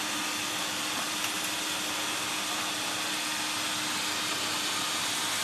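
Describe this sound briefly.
Vax 2000 tub canister vacuum cleaner running steadily, its turbo brush head worked over carpet.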